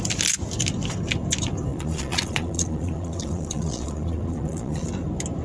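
Eating sounds: scattered small clicks and soft rustles as fried chicken is eaten from a paper box, over a steady low rumble in the car's cabin.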